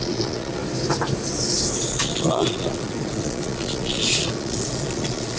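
Steady commercial-kitchen background at the gas range, with water in a stockpot under a steamer insert of squash slices. A low hum runs throughout, with a few light clicks of metal utensils and two short hisses.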